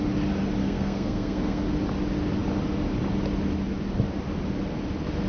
University of Colorado Boulder, Regent Drive, Boulder, CO, USA - CU Boulder at night
Standing at the Dock on a rainy night
14 February 2013, ~05:00